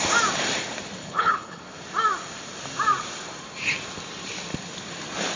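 A bird calling from outside the tent, five short harsh arched caws roughly one a second, over a faint steady hiss.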